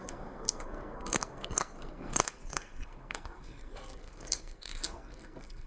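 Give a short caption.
Eating crab close to the microphone: shell cracking and crunching, with chewing and sucking mouth sounds, as meat is picked out of the shell and legs are bitten and sucked. Many sharp, irregular clicks and crackles.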